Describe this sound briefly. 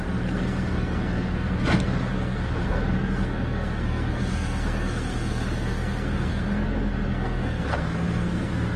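Compact excavator's diesel engine running steadily, its pitch shifting slightly as the hydraulics work the bucket and thumb to drag a log off a trailer.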